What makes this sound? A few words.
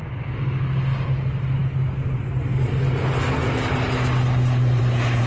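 aircraft engine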